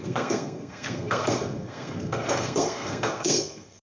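Homemade wooden table saw fence sliding along the metal saw table, a scraping rub broken by several wooden knocks, the sharpest one near the end.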